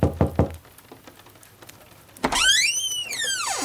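Rapid knocking on a wooden door that stops under a second in. About halfway through, a door creaks open with one long squeak that rises and then falls in pitch.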